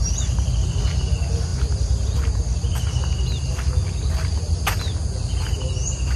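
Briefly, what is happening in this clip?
Rural ambience of insects droning steadily at a high pitch, with birds calling.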